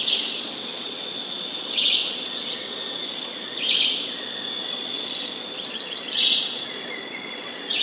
Parque da Cantareira - Núcleo do Engordador - Trilha da Cachoeira - iv
register of activity